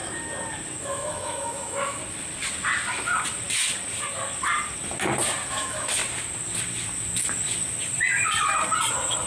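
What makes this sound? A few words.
bird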